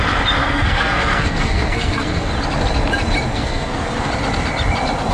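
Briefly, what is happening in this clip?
Mountain bike rolling along an asphalt path.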